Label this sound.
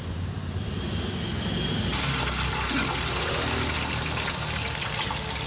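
deep frying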